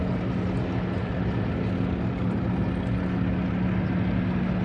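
Outboard motors of several bass boats running at low speed on the water, a steady engine drone.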